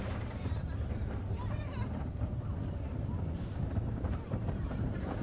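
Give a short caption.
Wind buffeting the microphone over the steady low rumble of a junior roller coaster's train running along its track (Goofy's Barnstormer). Riders' voices come through faintly.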